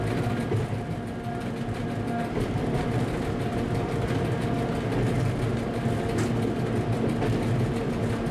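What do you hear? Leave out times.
Diesel engine of an M62 locomotive running steadily under load with a steady droning tone, heard in the cab of a heavy freight train rolling along the track.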